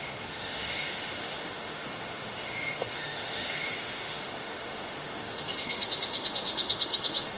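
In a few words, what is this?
songbird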